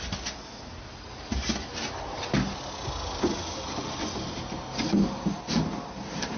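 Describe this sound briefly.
Light, irregular knocks, taps and rubbing as hands handle parts against wooden wall studs and plywood. The small impacts are scattered throughout.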